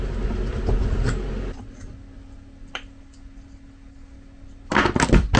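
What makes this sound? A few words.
drill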